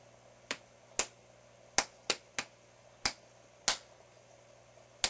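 About nine sharp clicks at uneven intervals, from a small handheld cylindrical gadget being pressed and handled.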